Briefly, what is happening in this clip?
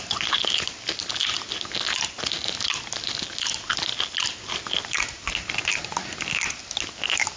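Crisp cookies being bitten and chewed: scattered sharp crunches, over a faint low hum.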